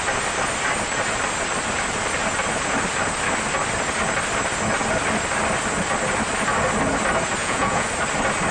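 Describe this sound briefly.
Chenda drums of a drum troupe played together with sticks: a loud, dense, continuous rolling beat without a break, with a bright hiss on top.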